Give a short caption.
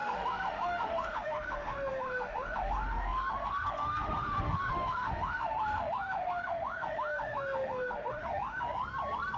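Fire engine sirens sounding on the move.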